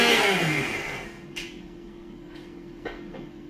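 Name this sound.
mixer grinder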